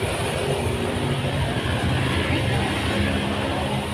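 Motor scooter engine running steadily, a low even note with no revving.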